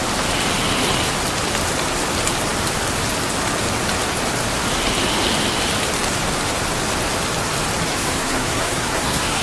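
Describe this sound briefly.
Steady rain pattering, with scattered sharp drop ticks.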